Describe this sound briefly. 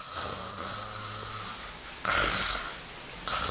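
A sleeping girl snoring in slow, drawn-out breaths.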